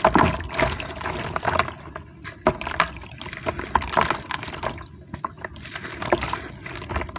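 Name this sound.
crumbling sand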